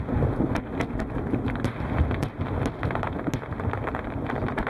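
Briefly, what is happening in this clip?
Fireworks display going off continuously: a dense low rumble of shells bursting, with many sharp cracks and bangs scattered throughout.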